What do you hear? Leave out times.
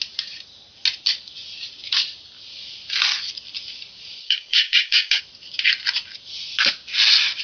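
Small plastic toy hair-styling pieces handled and set down on a tabletop: sharp clicks and clatters, some in quick rattling runs, with brief rustling between.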